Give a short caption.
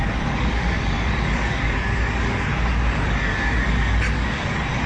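Steady running noise of EPS foam production machinery.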